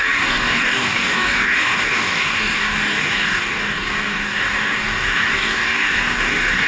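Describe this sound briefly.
Snowmobile engine running on the move, its pitch rising and falling with the throttle.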